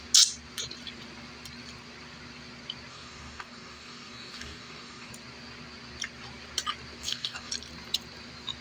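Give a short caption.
Wet, sticky eating sounds from eating rice and vegetables by hand.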